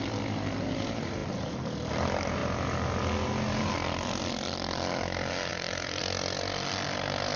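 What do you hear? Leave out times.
A pack of 390cc single-cylinder four-stroke race karts running flat out on a dirt oval, several engines at once. Their pitch rises and falls over and over as they rev through the turns and pass by.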